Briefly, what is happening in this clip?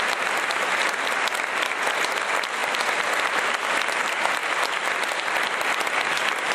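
Audience applauding, a dense, steady clapping that keeps up without a break.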